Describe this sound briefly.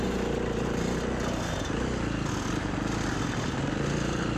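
KTM EXC enduro motorcycle engine under hard riding, revving up and falling back again and again, with scattered sharp clicks and ticks over it.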